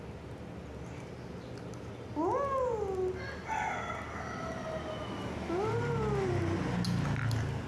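A cat meowing three times in long calls that rise and then fall in pitch. Near the end come a few sharp clicks.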